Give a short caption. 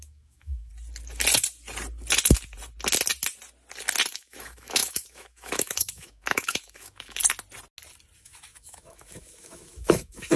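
Hands squeezing, stretching and kneading soft slime.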